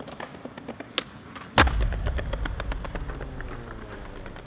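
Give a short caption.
A skateboard popped for a trick down a set of stone stairs.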